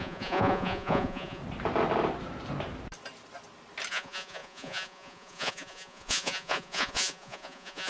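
Pneumatic nail gun firing a series of sharp shots as the trim is tacked in place, with the loudest three in quick succession a little past the middle.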